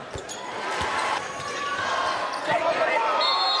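A basketball bouncing on a hardwood court, a couple of thumps in the first second, under arena crowd noise and shouting that grows louder.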